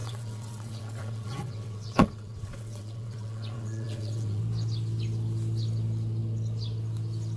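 Steady low drone of a running engine, growing a little louder about halfway through, with one sharp click about two seconds in and faint bird chirps.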